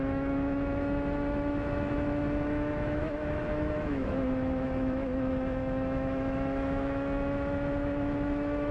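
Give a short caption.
Inline-four sport bike engine heard from the rider's seat, accelerating through the gears: its pitch climbs steadily and drops sharply at each of three upshifts.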